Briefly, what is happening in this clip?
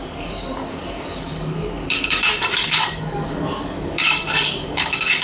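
Hard plastic and metal parts of a Philips air fryer basket and handle clicking and clattering as they are handled and fitted together: several quick runs of rattling clicks.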